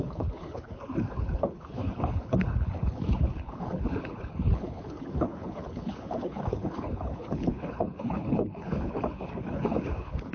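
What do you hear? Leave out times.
Choppy lake water splashing against a kayak hull, with wind on the microphone and frequent short knocks and rattles of gear in the boat.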